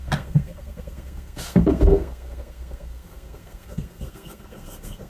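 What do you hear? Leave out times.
Pencil writing on notebook paper, a faint scratching over a low steady hum, with a few soft knocks on the desk.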